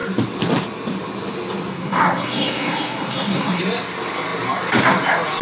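A small ball knocking against a plastic toy basketball hoop and dropping to the floor: two sharp knocks near the end, the second louder.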